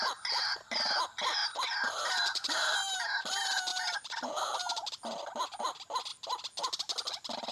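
White-breasted waterhens calling: a loud run of repeated 'wak' notes, about two a second at first, quickening to a faster string of shorter notes about halfway through.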